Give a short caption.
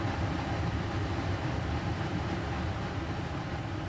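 Biosafety cabinet's blower fan running: a steady airflow rush with a constant hum.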